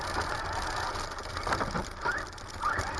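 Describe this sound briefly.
Traxxas Slash RC truck's electric motor and gears whining up and down in pitch as it speeds up and slows, heard close up from on board, with rumbling noise from driving over pavement and grass.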